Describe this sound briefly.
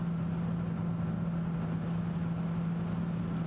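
John Deere combine harvester running at a steady working pace while cutting and threshing a cereal crop.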